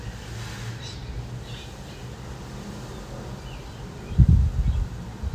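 Low steady background hum with a few faint, short bird chirps, and a low thump or rumble about 4.2 s in and again near the end.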